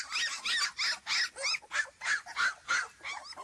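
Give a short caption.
A litter of three-week-old American Molossus puppies whining and yelping, many short high-pitched calls overlapping.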